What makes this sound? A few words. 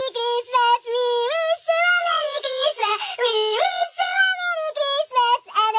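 voice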